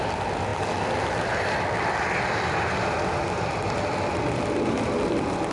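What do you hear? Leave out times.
Boeing 737-300's CFM56-3 turbofan engines running at taxi power: a steady jet rush with a faint hum, in rain.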